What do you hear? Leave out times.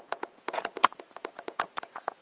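Close handling noise.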